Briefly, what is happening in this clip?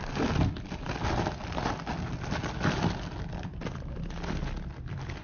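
Plastic packaging crinkling in the hands: the outer bag of a Mamee Chef instant-noodle multipack is handled open and a single noodle packet is pulled out.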